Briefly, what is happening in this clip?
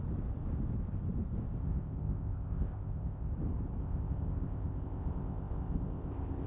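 A car driving, with a steady low rumble of road and wind noise buffeting the microphone.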